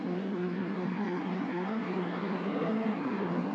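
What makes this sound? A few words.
engine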